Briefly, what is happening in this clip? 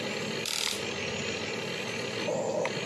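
Huina RC excavator's electric motors and plastic-and-metal gearing whining in short runs at several different pitches as it slews and works its boom and arm, with steady gear chatter and a few sharp clicks.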